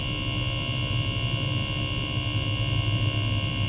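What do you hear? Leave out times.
Small electric circulation pump's motor running steadily: a continuous buzzing whine with a low hum beneath it, circulating water through the tubing.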